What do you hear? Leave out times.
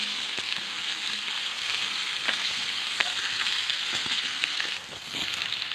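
Chopped tomatoes frying in hot oil with whole spices in a metal kadhai: a steady sizzle, with the clicks and scrapes of a steel spoon stirring against the pan.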